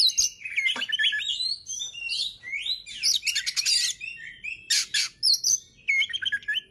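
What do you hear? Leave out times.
Male Oriental magpie-robin singing.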